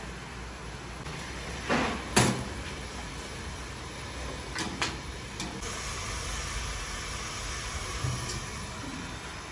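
Large steel lids on giant pulao pots being handled: two metal clanks close together about two and a half seconds in, the second the loudest, then two lighter clinks a couple of seconds later, over a steady low rumble.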